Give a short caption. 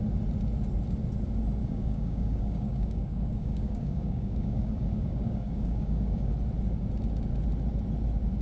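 Steady low rumble of a semi-truck's diesel engine and road noise, heard from inside the cab while driving.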